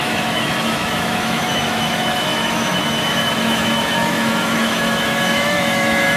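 Pipe-making machine running: a steady mechanical hum and whir with several held tones.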